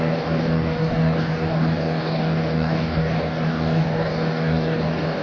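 A steady low machine hum at a constant pitch, under a faint even hiss, with no change or sudden sounds.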